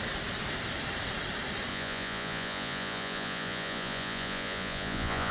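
Mountain stream rushing over rocks and small cascades: a steady, even rush of water. Near the end a low rumble on the microphone builds up.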